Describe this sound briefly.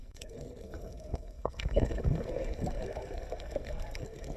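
Muffled underwater sound around a diver's camera.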